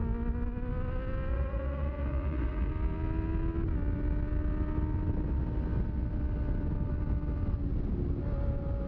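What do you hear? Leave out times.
Honda Hornet inline-four motorcycle engine accelerating, its pitch rising.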